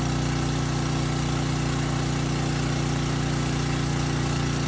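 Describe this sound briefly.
Craftsman 6300-watt portable generator running steadily while it powers a 3-ton central air conditioner.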